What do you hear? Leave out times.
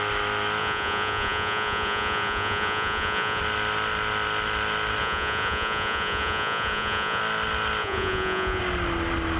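Small racing powerboat's engine running hard at speed, heard from on board with rushing water and wind.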